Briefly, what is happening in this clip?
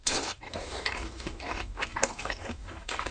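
Close-miked eating sounds: a person chewing and biting food, with crunchy bites at irregular intervals.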